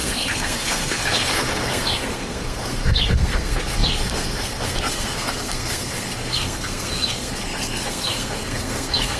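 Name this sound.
squeaky toy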